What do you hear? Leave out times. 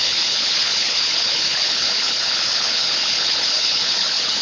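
Sawmill band saw running and cutting through a squared mahogany timber: a loud, steady, hissing machine noise with a high edge.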